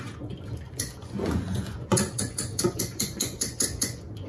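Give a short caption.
Wire skimmer scraping and rattling against the stainless steel bowl of a Monsieur Cuisine Connect food processor as cooked chicken livers are scooped out. It comes in several runs of quick, even, ratchet-like clicks.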